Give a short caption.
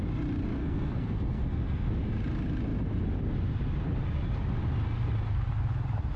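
Motorcycle engine running loud and continuously over a rough dirt trail.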